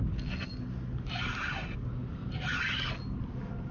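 Spinning reel being cranked against a hooked fish, its gears rasping in two short spells of about half a second each, after a knock right at the start.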